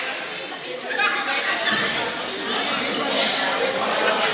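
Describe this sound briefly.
Many people talking over one another in a school gymnasium, their voices echoing in the large hall.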